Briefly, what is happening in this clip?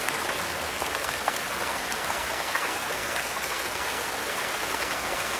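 Running water flowing steadily, like a stream, with an even rushing sound and small brief splashes throughout.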